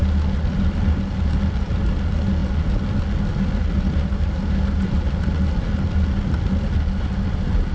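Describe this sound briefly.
Steady wind noise on the microphone of a bicycle-mounted GoPro moving along a paved trail, a constant deep rush mixed with tyres rolling on asphalt.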